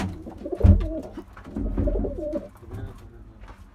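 Domestic pigeons cooing in a small loft, several wavering coos overlapping, with a low thump about a second in and another near two seconds; the cooing fades toward the end.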